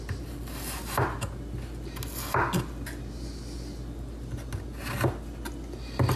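Chef's knife slicing fresh ginger on a plastic cutting board: about half a dozen separate knocks of the blade on the board at irregular intervals, with a quick, louder pair near the end.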